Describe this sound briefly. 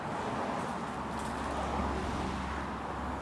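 Road traffic: a continuous hiss of cars passing along the road, swelling and fading as vehicles go by.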